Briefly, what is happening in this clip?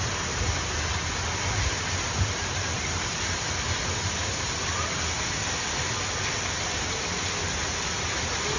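Steady rushing noise of water-park ambience.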